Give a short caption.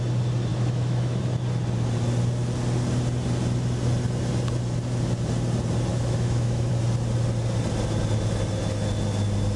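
Cessna 206's piston engine and propeller droning steadily, heard from inside the cabin on approach to landing.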